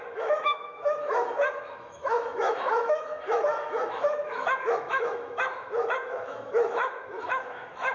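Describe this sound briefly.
Several dogs barking over one another in rough play, almost without pause.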